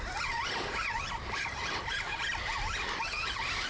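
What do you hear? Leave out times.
Wind rumbling on the microphone, with many short, high, wavering squeaks and chirps throughout.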